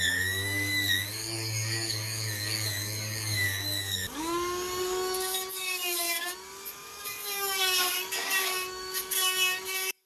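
Handheld rotary tool with a small cutting bit running at high speed and cutting through the plywood bracing of a model-airplane fuselage. Its whine wavers and dips in pitch as the bit bites. A steady low hum runs alongside it until about three and a half seconds in, and near the end the sound cuts off abruptly.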